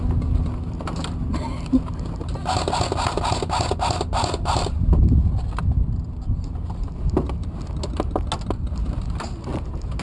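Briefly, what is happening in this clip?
Rustling and bumps of a player moving with gear.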